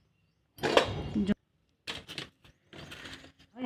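Light knocks and rattles of a stainless-steel spice box (masala dabba) being handled and opened, between a few short spoken words.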